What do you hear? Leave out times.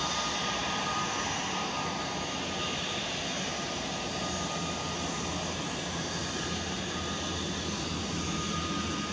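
Airbus A320-214's CFM56-5B turbofans at low taxi thrust: a steady jet whine with a constant high tone, growing louder as the airliner taxis closer along the runway.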